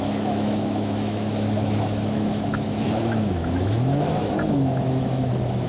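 Jet ski engine running at speed, its pitch dipping and climbing back a couple of times midway as the throttle is eased and opened again, over a steady rush of water and spray.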